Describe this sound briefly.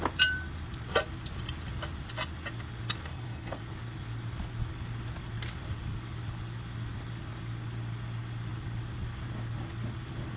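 Vehicle engine idling steadily.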